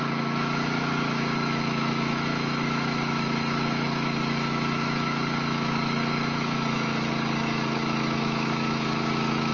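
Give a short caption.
Small combustion engine on a line trolley, which drives the wheels through a hydraulic circuit, running steadily at idle.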